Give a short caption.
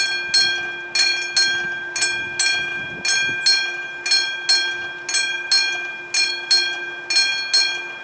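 Level-crossing warning bell.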